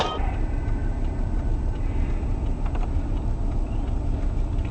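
Steady low rumble of a car's engine and road noise, heard from inside the cab through a dashcam microphone.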